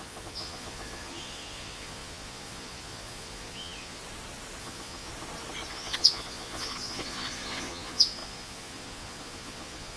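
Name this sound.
bird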